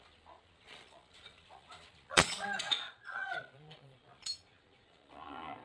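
Small steel pieces knocked and clinked against a steel block: one sharp, loud knock about two seconds in, then lighter metallic clinks. Short clucking calls of a chicken sound in between.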